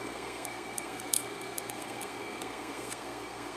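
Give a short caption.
Scattered faint metallic clicks and ticks of steel tweezers working in a brass lock-cylinder plug as pins are picked out of the chambers.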